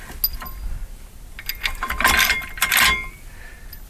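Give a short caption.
Metal clinks and clicks from hand work on an RV trailer's wheel hub and brake drum, with some brief ringing.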